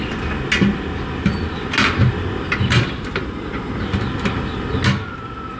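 Metal lid of a medical sterilizer drum used as a smoker being set on and seated, giving a series of sharp metal clicks and knocks. The loudest come about two and three seconds in, with another near five seconds; this is the smoker being closed once the smoke has started.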